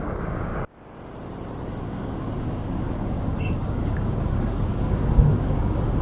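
Steady road noise inside a moving car, cut off about half a second in and replaced by the rumble of street traffic, which grows steadily louder. There is a brief low thump about five seconds in.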